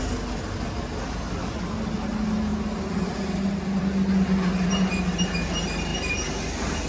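Truck engine running as it drives along the street, a low hum that builds up and then eases off, with short high metallic rings partway through.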